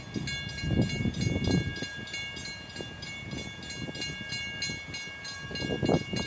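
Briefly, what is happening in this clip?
Railroad grade-crossing warning bell ringing steadily in quick, even strokes.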